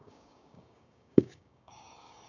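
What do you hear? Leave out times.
Plant pots being set down on stone paving.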